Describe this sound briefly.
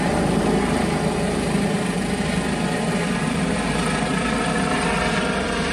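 Airbus H145 helicopter lifting off and climbing away: a steady loud rotor beat under turbine whine, swelling as it passes overhead.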